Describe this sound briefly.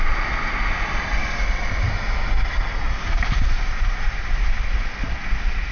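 Wind buffeting a helmet-mounted GoPro's microphone during a bicycle ride: a heavy, fluttering rumble.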